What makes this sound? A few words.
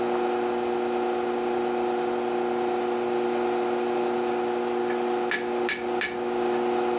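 anvil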